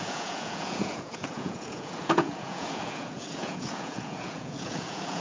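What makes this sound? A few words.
skateboard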